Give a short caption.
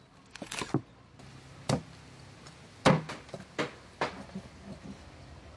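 Meat cleaver chopping roast duck on a round wooden chopping block: a series of sharp, irregularly spaced chops.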